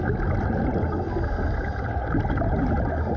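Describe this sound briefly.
Underwater sound as picked up by a camera below the surface: a steady muffled rumble.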